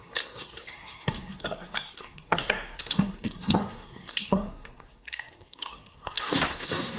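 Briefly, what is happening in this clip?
People eating tteokbokki and fried chicken with chopsticks: close chewing and mouth noises with scattered small clicks, and a few louder slurps.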